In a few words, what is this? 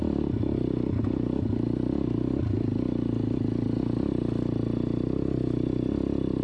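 pit bike engine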